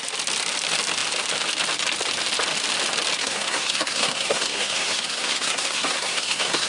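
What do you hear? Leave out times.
Hail and heavy rain drumming on a car's roof and windshield, heard from inside the cabin as a dense, unbroken patter of countless small impacts at a steady level.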